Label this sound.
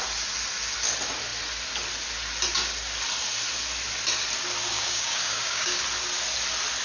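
frying chicken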